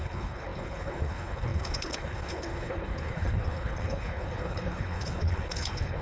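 Steady low outdoor rumble, like distant traffic or wind on the microphone, with two brief clusters of short, high chirps or clicks, about one and a half and five seconds in, and a soft thump just before the second.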